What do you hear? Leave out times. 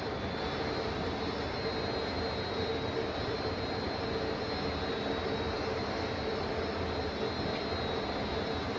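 Gas-fired glory hole (glassblowing reheating furnace) burner running with a steady rushing noise and a hum underneath.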